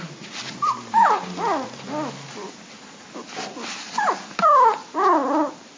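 Very young puppy whimpering: a string of short, high cries that each fall in pitch, the loudest just after a sharp click about halfway through.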